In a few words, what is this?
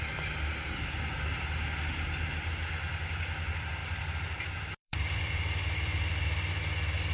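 tractor engine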